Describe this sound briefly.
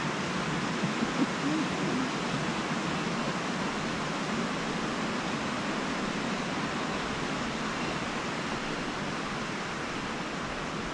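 Steady rushing of Taughannock Creek's shallow water running over rocks and small riffles.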